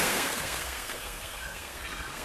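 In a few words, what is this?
waves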